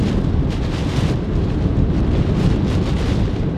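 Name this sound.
wind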